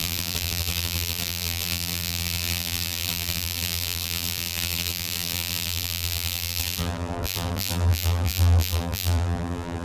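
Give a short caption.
ANNAX flip-dot display panel with its small magnetic discs flipping over continuously as text scrolls across it: a dense, steady mechanical clatter.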